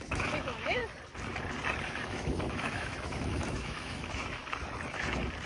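Wind buffeting the microphone and mountain bike tyres rolling over a dry dirt trail on a fast descent, a steady rushing noise with irregular bumps.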